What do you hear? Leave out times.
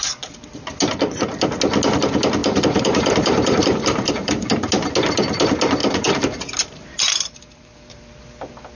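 Rapid metallic clicking and scraping in two long runs as a screwdriver works at the rusted brake caliper and brake disc of a John Deere STX30 lawn tractor.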